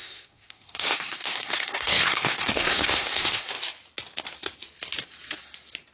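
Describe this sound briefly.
Small clear plastic bags of diamond-painting drills crinkling as they are handled.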